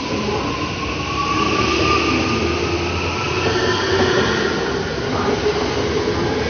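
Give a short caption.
An electric commuter train pulling out of the platform and picking up speed.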